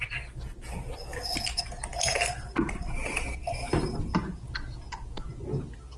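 Marker writing on a small whiteboard: short scratchy strokes, with a few brief squeaks and small knocks between them.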